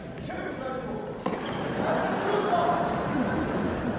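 A single sharp tennis ball impact, racket or court, about a third of the way in, ringing in a large hall over the spectators' continuous murmured chatter.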